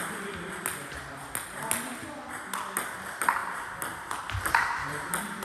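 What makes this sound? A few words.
table tennis ball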